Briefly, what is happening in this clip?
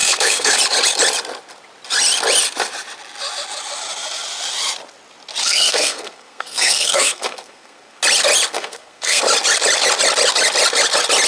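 Electric motor and gear drivetrain of an Axial RC scale crawler whirring as it drives.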